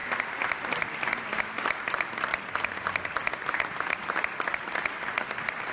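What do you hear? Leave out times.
Audience applauding.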